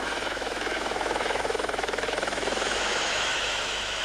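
Light helicopter hovering low, its rotor beating in a fast, even pulse. The sound swells through the middle and eases off a little near the end.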